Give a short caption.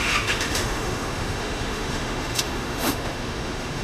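Steady low rumble of nearby road traffic.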